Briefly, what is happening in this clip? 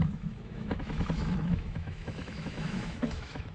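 Mountain bike rolling over the dirt rollers of a pump track: a low, uneven rumble of tyres and wind on the moving microphone, with a few sharp clicks and rattles from the bike over the bumps.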